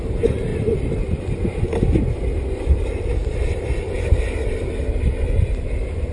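Strong wind buffeting the microphone in gusts, over the faint, distant whine of an RC model jet's KingTech K60G turbine in flight, slightly stronger about four seconds in.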